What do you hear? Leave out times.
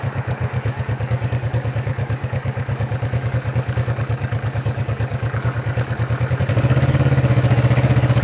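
1981 Suzuki GS450's air-cooled parallel-twin engine running on the move, picked up by a phone microphone.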